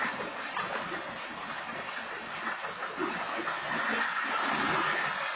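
Freight train cars rolling past through a crossing: a steady, noisy rush and clatter of wheels on rail that grows louder about three and a half seconds in.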